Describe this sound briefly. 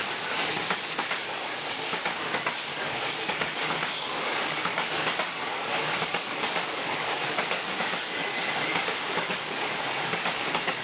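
Container freight wagons rolling past at steady speed: a continuous rumble and clatter of steel wheels over rail joints.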